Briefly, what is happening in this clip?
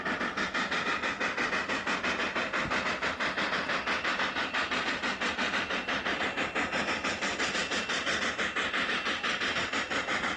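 Narrow-gauge Class K-37 2-8-2 steam locomotive's exhaust chuffing in a quick, even rhythm, the engine working hard.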